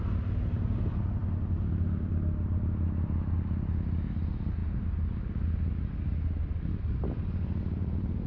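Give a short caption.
An unseen engine running steadily at a constant low pitch, a continuous drone.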